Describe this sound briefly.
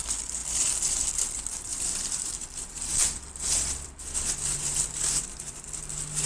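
Unboxing handling noise: scattered clicks and knocks of a small plastic device, cardboard packaging and cables on a desk.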